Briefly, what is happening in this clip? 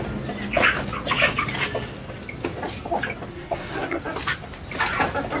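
Chickens clucking faintly and intermittently, short irregular calls.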